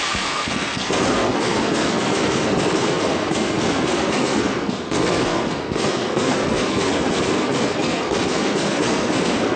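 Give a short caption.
Professional fireworks display going off in a dense, unbroken barrage of bursts and crackling.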